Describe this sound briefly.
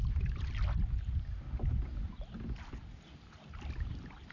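Water splashing and lapping around a solo canoe, in short swishes.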